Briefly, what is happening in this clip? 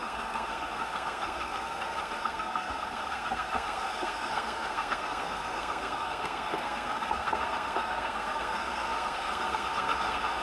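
Passenger carriage of the Isle of Man Steam Railway's 3 ft narrow-gauge train running.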